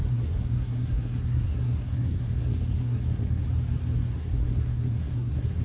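Steady low hum of room tone, with no distinct sounds over it.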